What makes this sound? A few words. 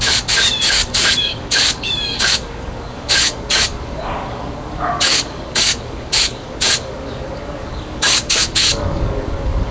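spray gun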